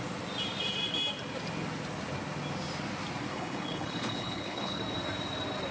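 Bhaji frying in a kadhai of hot oil, a steady sizzle, with street traffic behind it.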